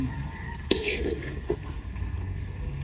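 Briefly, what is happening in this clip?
Metal spatula scraping and clanking against a large metal wok as fried rice is stirred and turned, over a steady frying sizzle.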